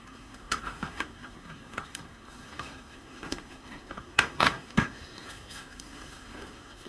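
Scattered sharp plastic clicks and knocks as the opened Fluke 1652 tester's circuit boards and yellow plastic case are pressed back together by hand, the loudest few coming about four and a half seconds in.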